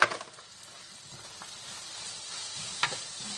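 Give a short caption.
Sliced onions sizzling as they fry in a nonstick frying pan, with a wooden spoon stirring and scraping them and ticking against the pan.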